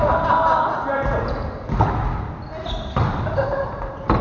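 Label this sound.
volleyball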